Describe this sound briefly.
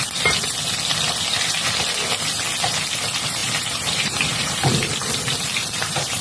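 Sliced onions and garlic sizzling in hot oil in a frying pan, a steady frying hiss, stirred with a wooden spatula that scrapes and knocks lightly against the pan.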